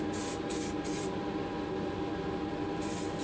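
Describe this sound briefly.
Aerosol can of white primer spraying faintly in many short bursts, with a steady low hum underneath.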